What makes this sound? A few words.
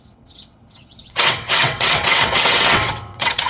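impact wrench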